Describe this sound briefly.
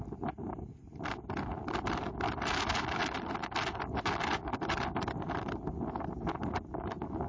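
Wind buffeting the microphone.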